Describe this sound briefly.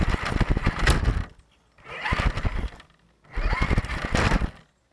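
Axial Deadbolt 1/10-scale RC crawler's electric motor and gearbox whining steadily as it drives over rough grass, with rumble and rattle from the bumpy ground, picked up by a camera mounted on the truck.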